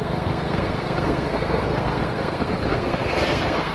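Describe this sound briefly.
Steady rushing wind and road noise on a handheld phone's microphone from a motorcycle riding at speed, swelling and buffeting irregularly.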